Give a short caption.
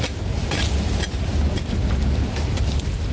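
Digging hoe scraping and chopping into dry, crumbly soil in a small burrow.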